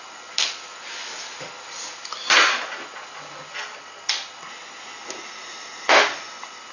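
Small plastic model-signal parts being handled and set down on a cutting mat: a few sharp clicks and taps, with a brief rustle about two and a half seconds in. The loudest tap comes about six seconds in.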